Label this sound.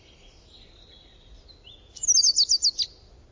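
bird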